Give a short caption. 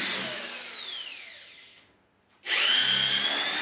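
Small corded handheld power tool worked against cement board in three short runs.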